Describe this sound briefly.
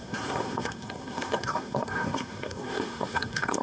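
Crunching and chewing of a mouthful of chocolate bark topped with crisp dried fruit and nuts, close to the microphone: a run of irregular sharp crunches.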